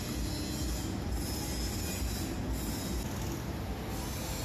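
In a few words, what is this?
aluminium foil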